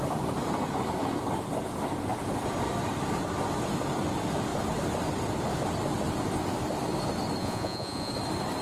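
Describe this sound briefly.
WDG4 EMD diesel-electric freight locomotive.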